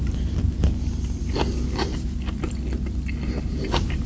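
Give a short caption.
A person chewing and biting close to the microphone, eating enchiladas with crisp tortilla edges: wet chewing with many small, scattered crunches and mouth clicks over a steady low hum.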